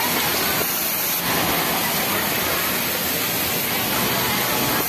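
Industrial overlock sewing machine running as a T-shirt sleeve seam is sewn, over a steady, even hiss of garment-factory floor noise.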